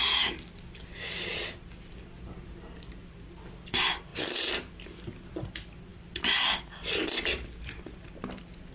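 A person eating by hand close to the microphone: chewing and mouth noises, with about seven short hissy bursts spread through.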